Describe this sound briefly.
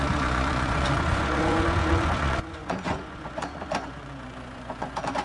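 Caterpillar backhoe loader's turbocharged diesel engine running steadily and faintly.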